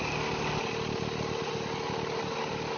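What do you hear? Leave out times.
Bridgeport Series 1 CNC milling machine cutting an aluminium plate with an end mill: steady spindle and cutting noise.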